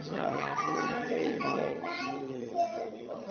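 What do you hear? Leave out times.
Several children talking and calling out at once, overlapping chatter of voices.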